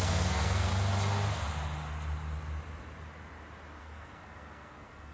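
Classic Dodge car's engine running with a deep low rumble, loud for the first second and a half, then falling away gradually over the next few seconds.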